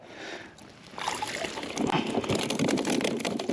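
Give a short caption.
Water splashing, with clicks and knocks against a kayak hull, as a hooked black sea bass is brought to the side and lifted aboard.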